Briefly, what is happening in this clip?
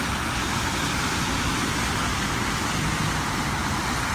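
Cars driving through a flooded road: a steady hiss of tyres through standing water.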